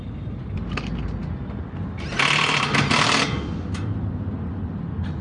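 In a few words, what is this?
cordless drill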